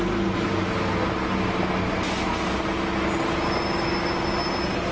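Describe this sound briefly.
Motor vehicle engines running amid street noise.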